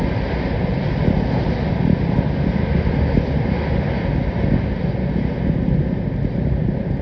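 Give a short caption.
Sanyo Shinkansen train running at speed through a tunnel, heard from aboard: a loud, steady rushing roar with a deep rumble.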